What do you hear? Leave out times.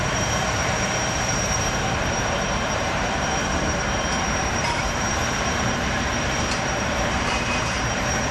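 Jetfoil gas turbines running at low speed: a steady high whine over a loud, even rush of the engines and water jets.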